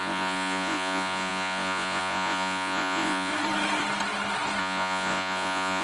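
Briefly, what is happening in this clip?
Electric wood lathe running at a steady speed, its motor humming, while a hand-held chisel cuts along the spinning wooden spindle with a continuous hiss of shaving.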